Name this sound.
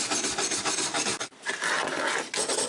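rubbing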